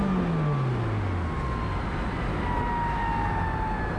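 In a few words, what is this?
car engine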